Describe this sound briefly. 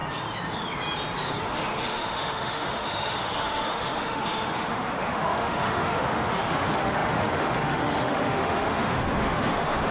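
Outdoor ambience: a steady rushing noise, like wind or distant traffic.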